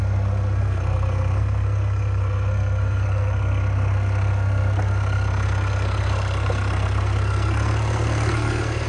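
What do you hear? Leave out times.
Diesel engine of a JCB 3DX backhoe loader running steadily.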